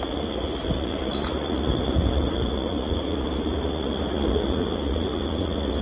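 Crickets trilling steadily in a continuous high-pitched chorus, over a low steady hum.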